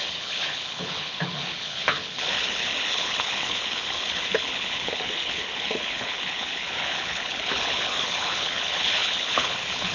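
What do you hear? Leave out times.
Garlic scapes, with tomato and pieces of beef, sizzling as they fry in a cast-iron skillet, with a spatula stirring them and clicking against the pan now and then.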